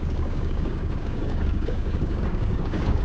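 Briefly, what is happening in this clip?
Steady low rumble of wind and sea around a small drifting fishing boat, with no distinct events standing out.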